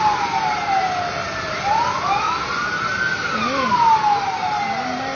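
Fire engine siren wailing, its pitch rising and falling slowly about every four seconds, with a second wail slightly out of step with the first.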